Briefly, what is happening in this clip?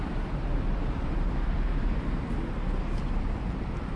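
Road traffic noise on a city street, with wind rumbling on the microphone.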